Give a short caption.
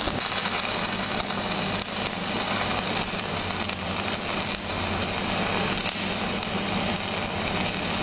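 MAG (metal active gas) welding arc running a bead along a steel box-section joint: a steady hiss with a low hum underneath.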